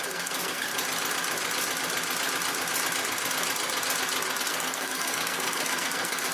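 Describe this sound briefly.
Singer 66 treadle sewing machine stitching steadily, foot-powered with no motor: a rapid, even run of needle strokes during free-motion quilting.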